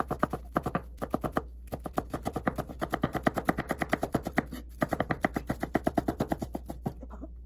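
Kitchen knife chopping quickly on a cutting board, about six or seven even strokes a second, in three runs with short pauses, stopping about a second before the end.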